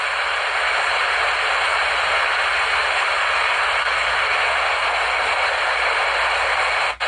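Heavy rain falling, a steady even hiss, with a brief gap in the sound near the end.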